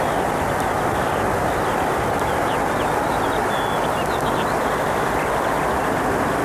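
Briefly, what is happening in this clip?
A steady rush of outdoor background noise, with a few faint bird chirps and warbles now and then.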